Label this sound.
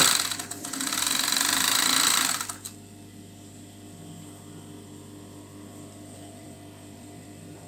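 overlock machine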